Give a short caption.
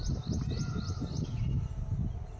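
A small songbird singing a fast trill of high notes.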